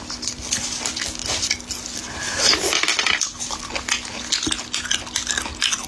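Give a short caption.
Close-up mouth sounds of eating Babylon sea snails: chewing and smacking with many small sharp clicks, and three louder noisy bursts spread through.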